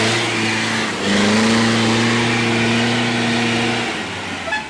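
Off-road jeep engine revving up over about a second and held at high revs under heavy load, with a brief dip about a second in, then dropping off near the end; spinning tyres churn the mud as it tows another jeep out of deep mud on a strap.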